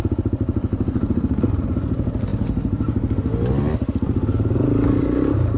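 Dirt bike engines idling with a close, even chugging beat. About three and a half seconds in, an engine revs up as another dirt bike rides past. Then a bike pulls away with a steadier engine note.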